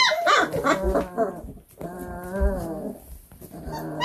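20-day-old Great Dane puppies whining and whimpering: a few short high-pitched cries at the start, then softer, lower whimpers, with one longer whimper about two seconds in.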